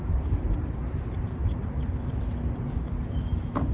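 Small birds chirping in short high calls, over a steady low rumble of wind on the microphone, with scattered faint sharp clicks.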